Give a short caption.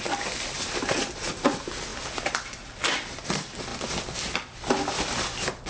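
Packaging wrap crinkling and rustling as a rear speaker is unwrapped by hand, a continuous stream of irregular crackles.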